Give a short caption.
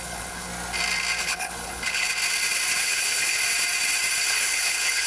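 Bench grinder running as a new steel wheel stud is held against its wheel to grind a small flat spot on the stud's head.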